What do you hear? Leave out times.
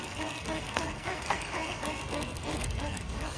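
Baitcasting reel being cranked steadily as a small bass is reeled in, a continuous whirring.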